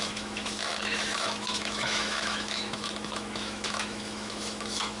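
Silicone spatula scraping a thick, warm peanut-butter and syrup mixture out of a bowl, a series of short soft scrapes and slides, over a steady low hum.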